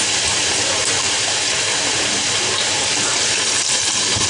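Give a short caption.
Batter-coated potato bondas deep-frying in hot oil: a steady sizzle with scattered crackles and pops.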